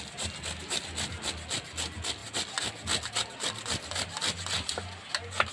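Green papaya being grated by hand on a small metal grater over a stainless steel bowl: a quick, steady run of rasping scrape strokes.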